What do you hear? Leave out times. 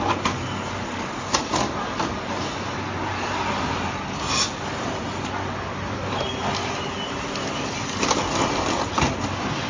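Automatic LED panel light assembly line machinery running: a steady mechanical hum with scattered clicks and a few short hisses.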